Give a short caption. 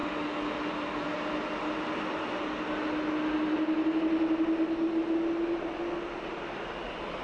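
Boeing 777-300 airliner's jet engines running at low power as it taxis, a steady whine over a broad rush.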